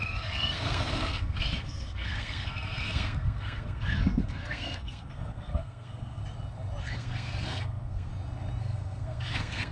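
Electric RC rock crawler's motor and geartrain whining in short bursts of throttle, the pitch rising and falling as it works slowly over rocks, over a steady low rumble.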